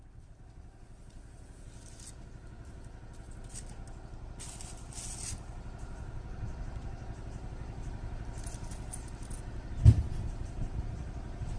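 Low, steady engine-like rumble that slowly grows louder, with short rustles as nylon fishing line and plastic hook packets are handled. A single thump about ten seconds in.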